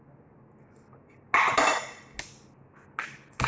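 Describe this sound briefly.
Metal spoon and fork clinking and scraping on a ceramic plate in several separate bursts.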